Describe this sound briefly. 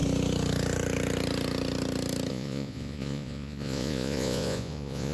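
Buggy's swapped-in Duromax 7 hp single-cylinder engine running hard at high revs.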